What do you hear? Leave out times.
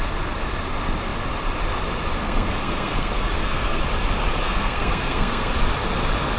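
White water of a river cascade rushing through narrow rock channels: a steady, even rush with no breaks.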